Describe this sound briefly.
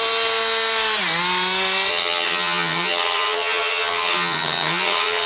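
Chainsaw engine running at high revs while cutting wood.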